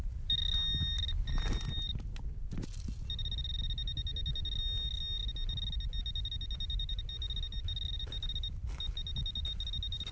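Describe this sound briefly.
Handheld metal-detecting pinpointer sounding its high-pitched alert tone over a buried target.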